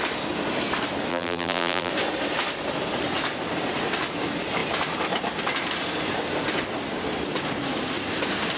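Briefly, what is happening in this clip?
Intermodal freight train cars rolling past, carrying trailers and double-stacked containers: steel wheels running on the rails with a steady rumble and repeated clickety-clack over the rail joints.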